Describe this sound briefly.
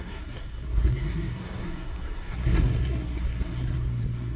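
Electric winch on an off-road recovery rig whining under load as it reels in the line on a stuck pickup truck, over a steady engine idle.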